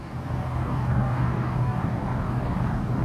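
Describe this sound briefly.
Distant city road traffic: a steady wash of passing cars.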